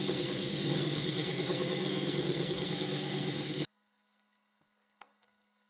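Belt grinder running with a cast-metal knife blank pressed against its abrasive belt: a steady motor note under a hiss of grinding. About three and a half seconds in it cuts off sharply to near silence, with only a faint hum and a few light clicks of a new belt being fitted.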